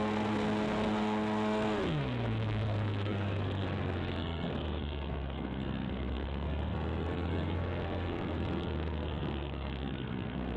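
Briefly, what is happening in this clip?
Wind rushing over a radio-controlled glider and its onboard camera in flight.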